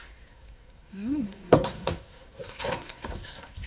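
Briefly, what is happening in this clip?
Bath water splashing and dripping in an infant bath tub as water is scooped and poured over a baby with a plastic cup.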